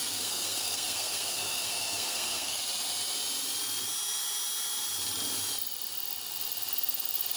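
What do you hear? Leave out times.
Handheld power drill boring a hole through a wooden spar, the bit guided by a hardwood drill block.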